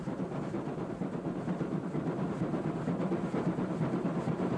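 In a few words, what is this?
steam locomotive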